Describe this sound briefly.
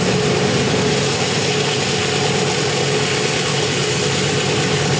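Loaded Union Pacific coal train climbing a grade: steady rumble of the hopper cars on the rails, with the diesel engine of a trailing locomotive running under load as it passes.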